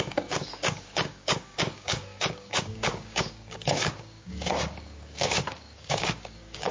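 Chef's knife chopping vegetables on a wooden cutting board: a steady run of knocks about three a second, then from about three and a half seconds in slower, uneven chops, some in quick pairs.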